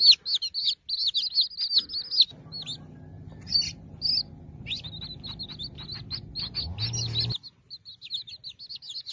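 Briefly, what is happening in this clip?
Baby chicks peeping: a quick, near-continuous run of high, short cheeps that slide down in pitch.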